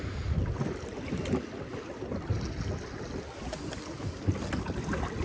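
Strong wind rushing over the microphone, with choppy water lapping against an inflatable boat.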